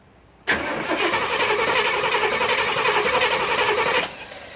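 Starter cranking the 1994 Chevy 3500 HD's throttle-body-injected big-block V8 on a fresh battery, steadily and briskly for about three and a half seconds starting about a second in, then stopping abruptly without the engine catching.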